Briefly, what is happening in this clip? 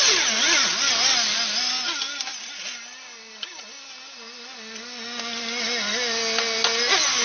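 Honda Civic's D17A 1.7-litre four-cylinder engine running at low speed, its pitch rising and dipping a little. It fades away as the car pulls out of the garage and grows louder again as the car reverses back in.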